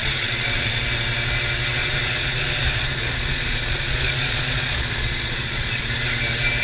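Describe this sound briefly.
Quad bike (ATV) engine running steadily under way, with wind buffeting the microphone.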